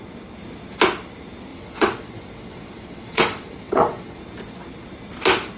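Kitchen knife knocking on a plastic cutting board as garlic cloves are cut: five sharp knocks at uneven gaps of about a second.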